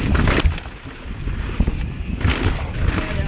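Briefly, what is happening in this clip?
Full-suspension mountain bike rolling fast down a rocky trail: a steady rumble from tyres and wind buffeting the microphone, with scattered clicks and knocks as the bike rattles over rocks.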